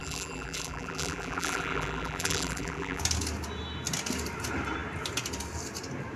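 Small kitchen knife cutting an onion held in the hand. Light, irregular clicks and taps come as the blade cuts through and the small pieces drop into a stainless-steel plate.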